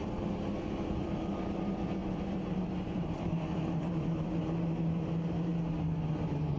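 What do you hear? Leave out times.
Ski-Doo two-stroke E-TEC snowmobile engine running at a steady trail speed, heard from the rider's seat.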